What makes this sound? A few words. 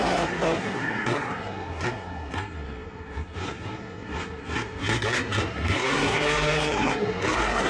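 monster truck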